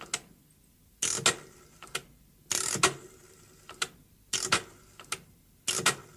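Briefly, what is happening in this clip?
Rotary telephone being dialled: a series of short clicking, whirring strokes as the dial is wound and runs back digit after digit.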